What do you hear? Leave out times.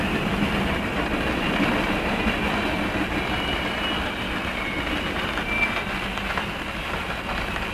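Norfolk Southern mixed freight train's cars rolling past, a steady rumble of steel wheels on rail with a few faint brief wheel squeals, heard from inside a parked car.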